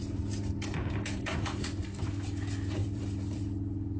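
Wire balloon whisk beating wet egg, milk and flour batter in a bowl: quick, irregular clicks and taps of the wires against the bowl, bunched about a second in.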